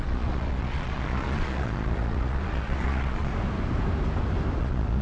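Wind buffeting the microphone outdoors: a steady, uneven low rumble with a hiss above it.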